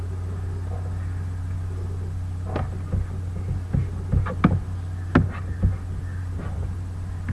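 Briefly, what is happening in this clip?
Steady low electrical hum with computer keyboard keys and mouse buttons clicking.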